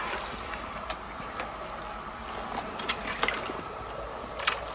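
Light wet splashes and scattered short clicks as a freshly caught red carp is handled at the water's edge, over a faint steady trickle of water.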